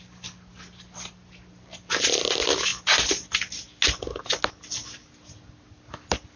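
Rustling handling noise, then a few sharp clacks as ceramic baking dishes are moved and set down on a granite countertop, the last clack sharpest, near the end.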